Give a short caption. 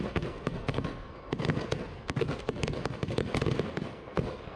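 Professional fireworks display.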